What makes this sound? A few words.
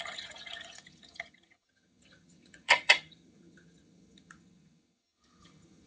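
pouring liquid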